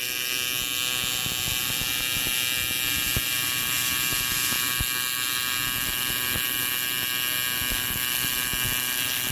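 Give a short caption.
AC TIG welding arc on aluminum from a Miller Dynasty welder at about 110 amps.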